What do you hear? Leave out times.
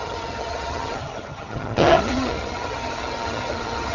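Countertop electric blender running at speed, blending a thick blueberry yogurt milkshake.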